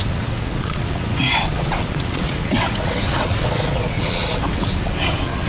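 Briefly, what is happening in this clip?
Hands scrabbling through rotten coconut-trunk fibre, with scattered short rustles and snaps, over a steady high-pitched insect drone.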